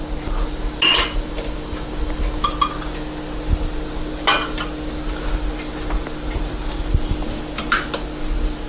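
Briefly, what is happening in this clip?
Glass dishes and cookware clinking and knocking on a countertop as they are handled: a few separate clinks.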